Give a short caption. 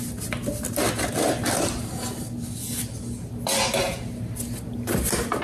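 Metal clinking, knocking and scraping as the stator of a Predator generator head is worked loose and slid off its rotor by gloved hands. The knocks and clicks come irregularly.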